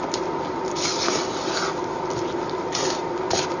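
Spatula slowly folding thick carrot cake batter in a plastic bowl: faint scraping and stirring against the bowl, with a few soft clicks, over a low steady hum.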